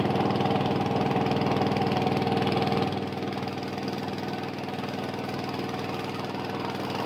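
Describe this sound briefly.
Small boat motor running steadily.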